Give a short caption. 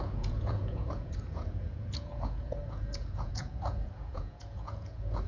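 Close-miked chewing and mouth smacking on a mouthful of spicy rice-noodle salad with chicken feet, with many small sharp clicks.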